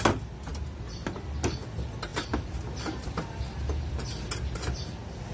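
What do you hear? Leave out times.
Scattered clicks and knocks of a bullbar being handled and pushed onto its mounting brackets.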